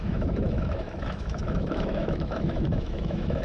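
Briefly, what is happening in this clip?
Mountain bike rolling fast down a dirt singletrack: tyres rumbling over packed dirt and leaf litter, with frequent clicks and rattles from the bike over bumps, and wind buffeting the microphone.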